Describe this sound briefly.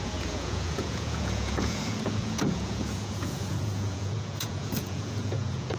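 About half a dozen sharp clicks and knocks from handling the open cab and seats of an Isuzu Elf minibus.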